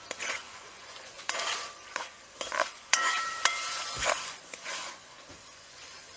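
Metal spoon stirring vegetables frying in an aluminium kazan, scraping and knocking against the pot so that it rings briefly, over a sizzle. The stirring stops about five seconds in, leaving the sizzle.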